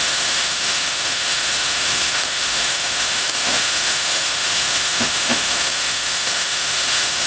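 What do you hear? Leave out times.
A chicken thigh frying in oil in a non-stick frying pan: a steady sizzle with a few faint ticks and spatters.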